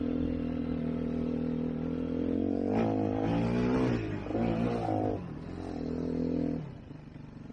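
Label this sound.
motorcycle engine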